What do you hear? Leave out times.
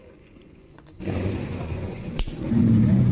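Scissors cutting a white plastic strip.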